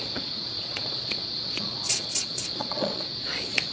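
Insects trilling steadily in a high-pitched chorus, with a few short, sharp higher chirps about halfway through.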